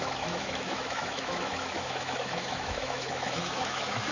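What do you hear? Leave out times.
Small river flowing steadily: a constant even rush of running water.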